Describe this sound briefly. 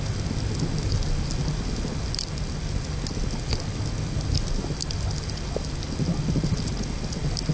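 Underwater ambience at depth: a steady low hum with many scattered sharp clicks and crackles.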